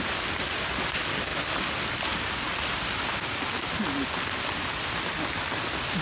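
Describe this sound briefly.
Light rain falling.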